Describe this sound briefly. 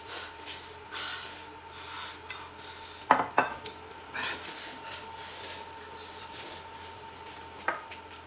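Dishes and cutlery clinking and knocking now and then.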